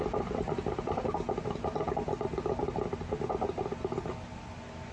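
Hookah water bubbling in a rapid run as smoke is drawn through the hose, stopping about four seconds in.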